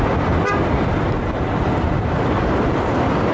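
Diesel locomotive slowly hauling a rake of passenger coaches: a steady, loud mechanical noise. About half a second in there is a very short high-pitched squeak, and a low hum comes in near the end.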